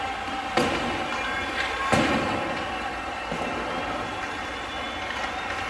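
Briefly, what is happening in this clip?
Ice rink ambience during a youth ice hockey game: a steady hum and hiss of the arena.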